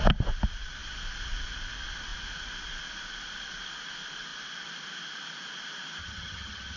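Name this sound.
ambience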